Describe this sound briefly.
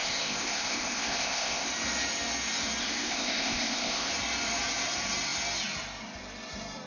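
Power chop saw (miter saw) cutting into an aspen burl log.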